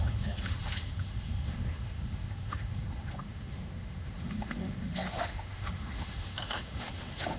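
Water splashing and dripping in short, irregular bursts over a steady low rumble.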